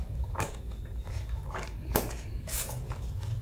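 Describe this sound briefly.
Comic book pages being flipped by hand.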